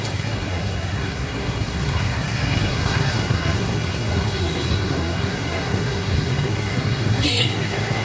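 Motorbike engines and street traffic: a steady low rumble, with a short high-pitched squeal near the end.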